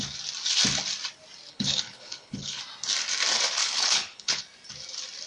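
Wooden rolling pin rolling maize-flour dough between thin plastic sheets on a stone counter: irregular crinkling rustle of the plastic with a few soft knocks as the pin is pressed and lifted. Toward the end the top plastic sheet is lifted and crinkles.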